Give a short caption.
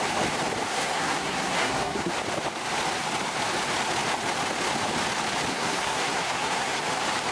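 Sugar mill cane-preparation machinery running: the first cane cutter and carrier moving knifed, shredded cane. The noise is loud and steady, with a constant tone running through it.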